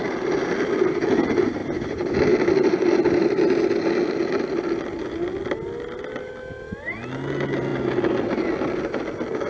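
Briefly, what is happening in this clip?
Electric motor and propeller of an E-flite Carbon-Z Cessna 150 RC float plane running on snow.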